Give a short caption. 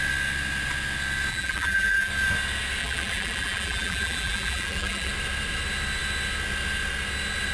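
Helicopter running with its rotor turning, heard from outside as a loud rush with gusty buffeting on the microphone.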